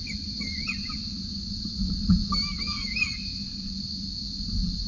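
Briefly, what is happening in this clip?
A steady high-pitched insect drone over a low hum, with three brief bouts of faint, wavering, squeaky chirping calls.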